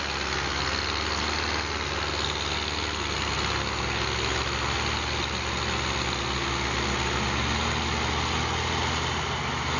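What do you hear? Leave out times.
Mahindra and Sonalika tractors' diesel engines running hard under load as one tows the other, which hauls a fully loaded sugarcane trolley on a rope.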